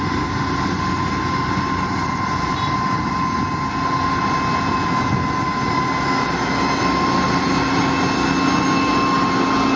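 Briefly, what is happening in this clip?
Heavy diesel construction machines, a motor grader and a road roller, running steadily while working crushed gravel.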